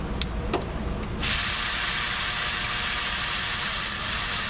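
Power ratchet spinning a bolt out of the engine for about four seconds, starting about a second in, after a couple of light clicks.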